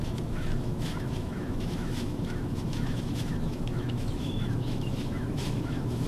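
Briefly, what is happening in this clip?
Outdoor field ambience: a steady low wind rumble on the microphone, with scattered short bird calls, some crow-like caws, and small rustling clicks.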